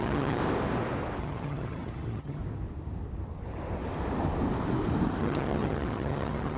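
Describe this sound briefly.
Small Mediterranean waves breaking and washing up the beach.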